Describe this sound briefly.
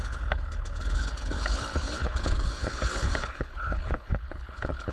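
Dirt bike engine running steadily at low speed close by, over a heavy low rumble.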